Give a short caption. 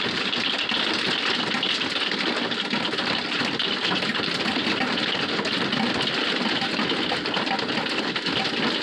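Heavy rain mixed with hail pelting an RV, a dense steady hiss made of countless small hard taps.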